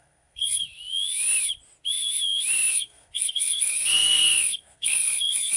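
A hand-held pigeon whistle blown in four blasts, each wavering in pitch and bending down at its end. It is a fancier's call signal to her pigeon, made to imitate the bird's own cry.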